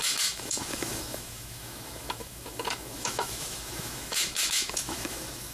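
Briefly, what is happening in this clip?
Torque wrench on the scope-rail screws giving sharp clicks in small groups of two to four, each group a screw reaching its set torque of 20 inch-pounds.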